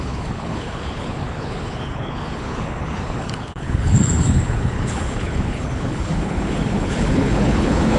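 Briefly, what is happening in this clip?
Outdoor city background noise: a steady low rumble of road traffic.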